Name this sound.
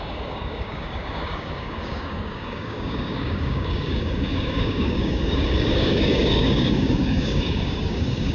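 jet engine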